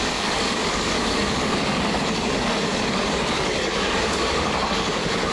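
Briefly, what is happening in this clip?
Express passenger train passing a station platform at high speed.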